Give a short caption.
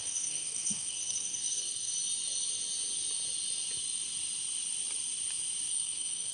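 Steady shrill insect chorus from the forest canopy, several high-pitched tones held together.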